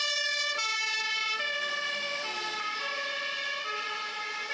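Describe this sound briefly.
A Volvo FL fire engine pulls out.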